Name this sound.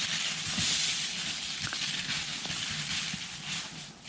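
footsteps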